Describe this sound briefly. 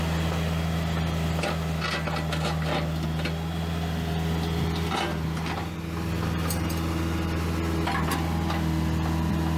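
Kubota four-cylinder diesel engine of a 2003 Vermeer CX224 mini excavator running steadily.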